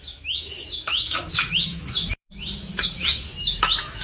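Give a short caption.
Birds chirping.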